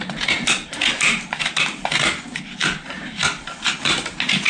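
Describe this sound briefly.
Hoof knife paring a horse's hoof.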